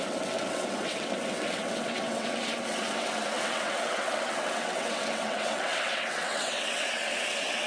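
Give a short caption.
JetCat HP5 model turbine of a Graupner Agusta A119 RC helicopter running with its spinning rotor, a steady loud whine that rises slowly in pitch.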